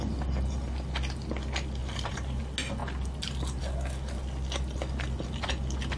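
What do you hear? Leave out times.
Close-miked chewing of spicy rabokki, rice cakes and ramen noodles, with many small wet mouth clicks.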